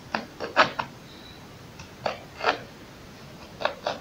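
Small kitchen knife cutting into the skin of a whole cucumber on a wooden cutting board. Faint, short, crisp cuts: a quick cluster of four in the first second, then three more spread through the rest.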